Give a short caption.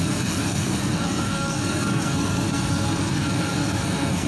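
Steady low roar of glassblowing hot-shop equipment.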